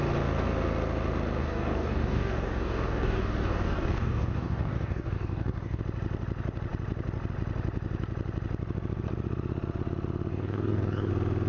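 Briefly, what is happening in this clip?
KTM 1290 Super Duke GT's V-twin engine running as the motorcycle is ridden, heard from on the bike.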